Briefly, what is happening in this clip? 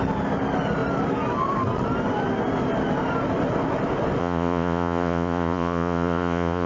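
Police car wail siren, rising and falling over and over, with two wails overlapping, recorded from inside the pursuing cruiser. Under it.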